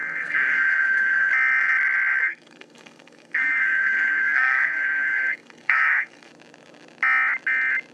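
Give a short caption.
Emergency Alert System SAME data tones from the radios' speakers, part of a Required Weekly Test.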